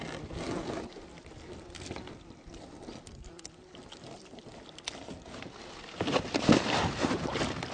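Water sloshing and splashing against the side of an inflatable boat as a gill net holding a trout is worked at the water's edge, with a louder splash about six seconds in.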